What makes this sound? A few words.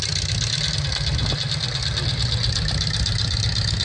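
car engine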